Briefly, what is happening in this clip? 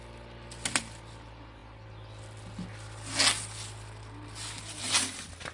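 Plastic masking film on its tape strip crinkling and rustling as it is pressed along a car's fender beside the headlight, with three sharper crackles.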